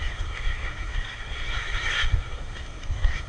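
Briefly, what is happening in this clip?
Skis scraping and sliding over packed, tracked-up snow.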